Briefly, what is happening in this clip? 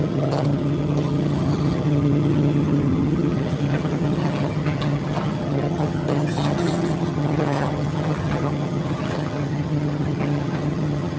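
Kobelco SK200 hydraulic excavator's diesel engine running steadily under working load as it digs and swings. Occasional knocks stand out over the engine.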